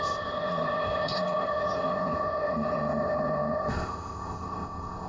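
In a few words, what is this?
bell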